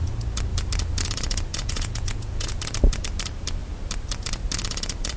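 Flip clock's split-flap cards flipping over in quick runs, a rapid, irregular clicking that comes in clusters as the minutes advance. There is a brief low thump about halfway through.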